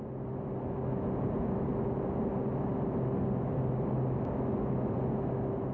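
A steady low rumbling noise with a faint hum running under it, swelling slightly in the first second and then holding even.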